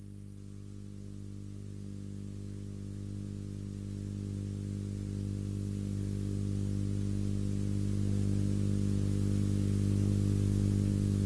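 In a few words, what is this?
electrical hum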